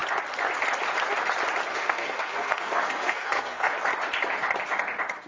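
Audience applauding, a dense steady clatter of many hands clapping that dies away shortly before the end.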